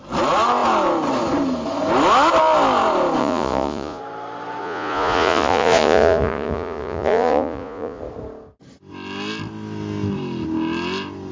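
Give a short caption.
Nissan GT-R R35's twin-turbo V6 revving hard through an aftermarket Armytrix exhaust, in several separate clips cut sharply together.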